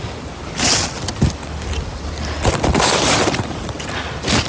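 A few short rustling scuffs as someone moves about in a nettle patch, handling freshly cut nettle stems.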